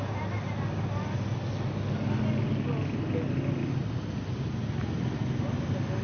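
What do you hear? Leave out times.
Steady vehicle and traffic noise with a low rumble, and faint indistinct voices in the background.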